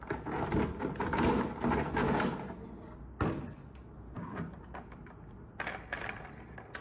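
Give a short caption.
Plastic toy pieces and packaging being handled: bursts of rustling and clattering with sharp clicks, coming in several separate spells with short pauses between.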